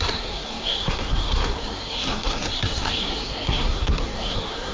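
Computer keyboard typing: a run of irregular, unevenly spaced key clicks as code is typed.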